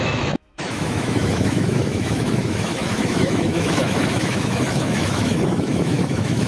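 Tropical cyclone wind blowing hard and buffeting the microphone in a steady rushing noise. There is a brief drop-out about half a second in, where the footage cuts to another clip.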